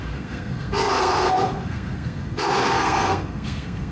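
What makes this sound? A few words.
breathing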